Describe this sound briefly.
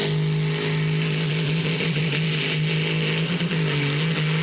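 John Deere 4440's turbocharged six-cylinder diesel running flat out under heavy load while pulling a weight-transfer sled, a steady, loud drone.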